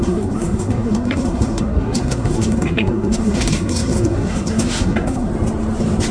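Fingers crumbling a Maggi stock cube into a pot: faint scattered crackles and ticks over a steady low hum.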